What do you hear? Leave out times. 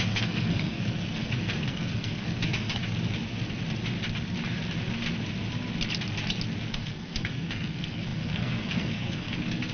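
Steady rain falling on a pool of water, an even hiss with scattered small crackles throughout.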